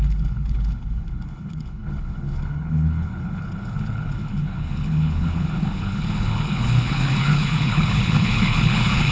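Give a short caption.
Lancia Delta Integrale rally car's turbocharged four-cylinder engine running under way, with road noise, heard from a camera mounted on the outside of the car.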